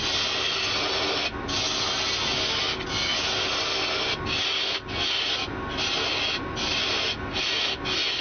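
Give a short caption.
A turning tool cutting a spinning walnut spindle on a wood lathe.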